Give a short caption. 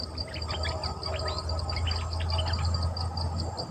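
A high, fast-pulsing insect drone runs throughout.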